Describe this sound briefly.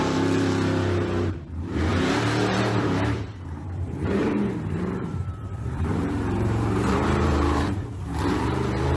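Monster truck engines revving hard over and over, the pitch climbing and falling with each burst of throttle.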